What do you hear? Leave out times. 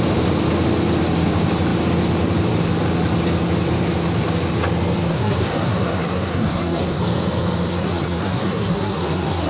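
Swaraj 855 tractor and Vikas 315 combine harvester running steadily, a loud diesel engine and machinery drone.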